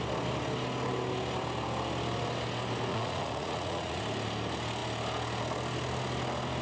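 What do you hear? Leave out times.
Bruks mobile drum chipper running steadily while chipping logs fed in by a grapple crane: a constant, loud engine drone with a steady low hum.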